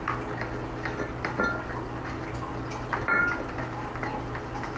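Flour being poured from a paper bag into a glass measuring cup, with a few light clinks and taps of glass, the loudest about three seconds in.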